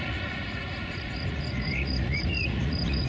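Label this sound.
cricket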